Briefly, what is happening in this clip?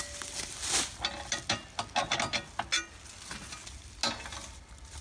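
Steel log-cart brackets and plates clinking and clanking as they are handled and set down, with dry leaves crunching and rustling underfoot.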